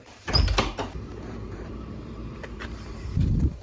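A vehicle engine idling with a steady low rumble, starting about half a second in.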